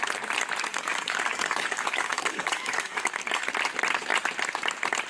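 A small crowd applauding, with many hands clapping steadily after a speech ends.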